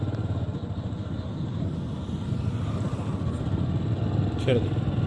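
Motorcycle engine running steadily at cruising speed while riding, with road noise.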